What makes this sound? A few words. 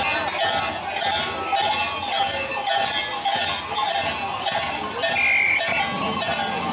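cowbell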